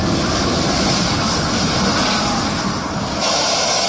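Twin-engine jet airliner's engines running as it rolls along the runway after landing and taxis. A steady noise, heavy in the low end, that changes abruptly about three and a half seconds in to a brighter hiss.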